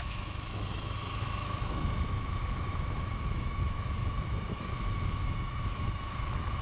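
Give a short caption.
Motorcycle engine running steadily under way, with wind and road rumble on the microphone and a thin, steady whine throughout.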